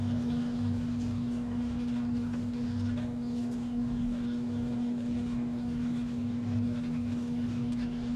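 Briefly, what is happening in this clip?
A steady hum holding one pitch throughout.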